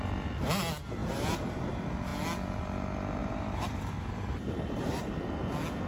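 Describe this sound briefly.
Two-stroke dirt bike engine running hard through wheelies, its revs climbing and dropping again and again.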